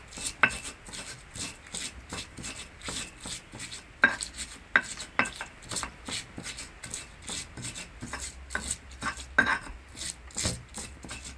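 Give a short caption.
Stone pestle crushing and grinding shallots, garlic and red chillies in a stone mortar.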